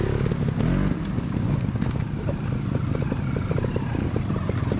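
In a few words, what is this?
motorcycle engine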